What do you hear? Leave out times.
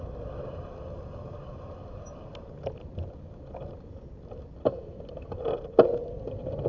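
Road and traffic noise picked up by a bicycle-mounted camera, with no voice.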